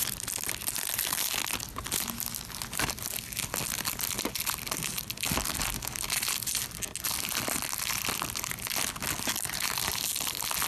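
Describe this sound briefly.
Clear plastic shrink-wrap being torn and crinkled off a sealed VHS cassette box.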